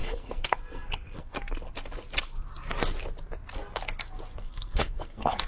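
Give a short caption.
Close-miked eating sounds: many short sharp crunches and cracks, biting and chewing, with the handling of a cooked lobster's shell and meat.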